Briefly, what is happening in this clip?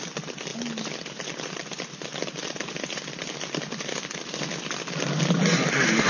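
Rain pattering on the tent fabric: a dense stream of fast, light taps.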